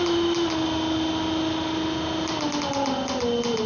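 MotorGuide Xi3 electric trolling motor spinning its prop out of the water, a faint, very quiet whine that steps down in pitch several times as its speed drops. A few light clicks come in the second half.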